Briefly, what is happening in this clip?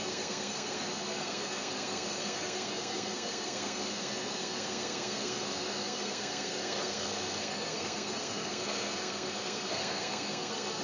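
Steady machine-shop machinery noise: a continuous whir with a low hum that holds level the whole time.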